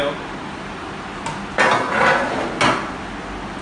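Metal collection tray, with loose cut jewellery pieces in it, slid back into the base of a die-cutting press: a rattling clatter of about half a second just before the midpoint, then a sharp knock about a second later as it seats.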